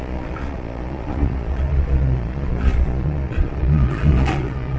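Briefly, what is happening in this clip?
Local diesel railcar running along a country branch line, heard from on board: a steady low rumble with scattered knocks and clacks from the wheels on the track.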